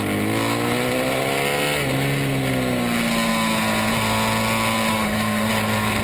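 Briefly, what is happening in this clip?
Supermoto racing motorcycle engine heard from the bike itself, revving up hard and dropping back again and again as it accelerates out of corners and backs off into them, over a constant rushing noise.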